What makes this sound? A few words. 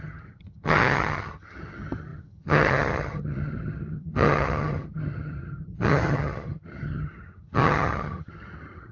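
breathing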